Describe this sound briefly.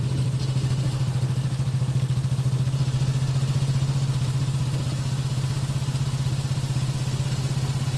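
Engine of a moving vehicle running steadily, heard from inside the vehicle as a low drone.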